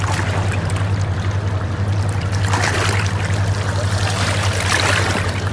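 River water lapping and splashing against a stone bank, with a couple of louder splashes, over a steady low hum.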